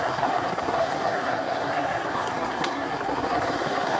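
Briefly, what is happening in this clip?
1999 Kawasaki Bayou 220 ATV's single-cylinder four-stroke engine running steadily while riding in third gear.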